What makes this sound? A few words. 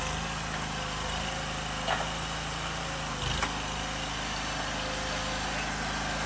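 skid steer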